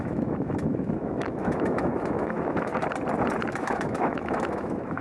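Mountain bike rattling down a rocky singletrack: a steady rumble of tyres over dirt and stones, broken by frequent sharp clicks and knocks from the bike jolting over rocks.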